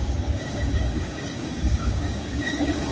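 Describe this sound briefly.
Freight train cars rolling past, steel wheels rumbling and clicking over the rails with a faint wheel squeal.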